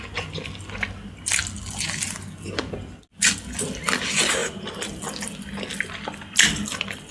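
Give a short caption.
Close-miked eating of boiled pork spine bones in spicy broth: wet chewing, smacking and sucking as meat is gnawed off the bone.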